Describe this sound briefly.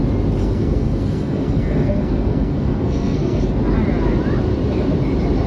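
Steady running noise of a passenger train in motion, heard from inside the carriage: a continuous low rumble of wheels on rails with no let-up.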